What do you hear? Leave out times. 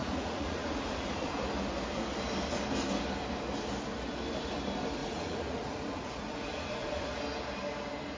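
A freight train of autorack cars rolling past, a continuous rumble and clatter of steel wheels on the rails, heard from inside a parked caboose.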